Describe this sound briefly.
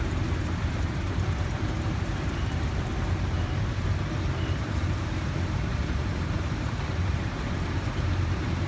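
Plasser & Theurer PM 1000 URM track-renewal machine at work: a steady, loud mechanical din of its engines and conveyors.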